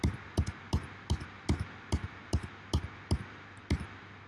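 Computer keyboard keys tapped repeatedly, about ten sharp clicks at an even pace of two to three a second, stopping about four seconds in: a key combination pressed again and again to undo a series of steps.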